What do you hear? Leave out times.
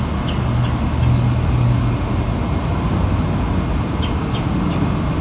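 Steady low rumble of motor vehicle traffic.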